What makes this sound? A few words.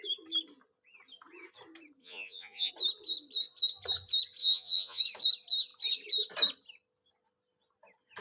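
duckling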